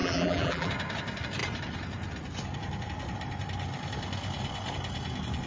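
Steady, fairly quiet engine-like hum with a few faint clicks. A louder noisy stretch cuts off abruptly under half a second in.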